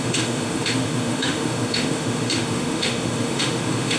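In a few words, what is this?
clock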